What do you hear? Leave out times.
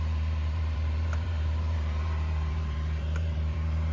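Ferrari 308 GTSi's fuel-injected V8 idling steadily while still warming up from a cold start, the exhaust loud at the twin tailpipes.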